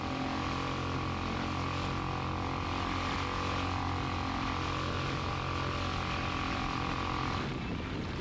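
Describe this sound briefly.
A motorboat engine runs with a steady drone.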